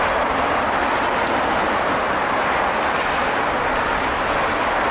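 Peppercorn A1 Pacific steam locomotive 60163 Tornado, a three-cylinder engine, working hard up a steep gradient. Its exhaust comes through as a steady, even sound with no separate beats.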